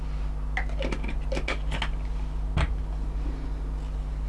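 A black plastic screw cap being handled and twisted back onto a bottle of acrylic paint, a run of small clicks and scrapes, then a single knock about three seconds in as the bottle is set down on the table.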